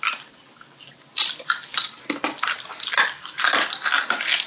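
Chewing and crunching of hard fruit candies: irregular crisp crunches and mouth clicks, with a short pause about half a second in.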